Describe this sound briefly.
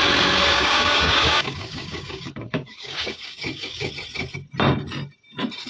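Clicks and knocks from metal rifle parts being handled.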